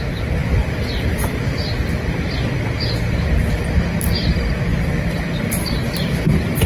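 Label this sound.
bird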